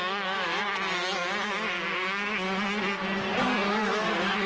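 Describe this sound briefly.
Several 125cc two-stroke motocross bikes racing together, their engines revving up and down over one another.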